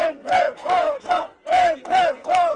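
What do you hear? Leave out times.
A crowd of people chanting a slogan in unison, clapping in time.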